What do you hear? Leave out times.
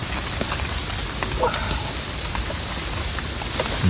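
Night-time rainforest insect chorus: a steady, high-pitched drone of many calling insects, with a few faint murmured voices now and then.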